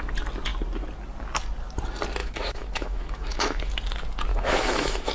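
Close-miked eating of whole raw marinated shrimp: wet sucking and smacking with many short crackling clicks of shell being bitten, and a longer noisy suck about four and a half seconds in.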